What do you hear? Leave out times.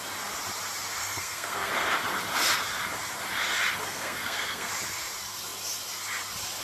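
High-velocity dog dryer blowing a steady rush of air through its hose and nozzle into a dog's coat.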